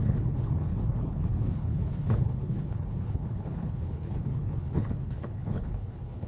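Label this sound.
car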